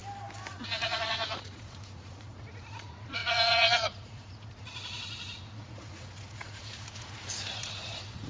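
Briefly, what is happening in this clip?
A goat bleating.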